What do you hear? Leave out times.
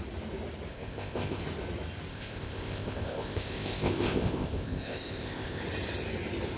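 Freight train rolling past.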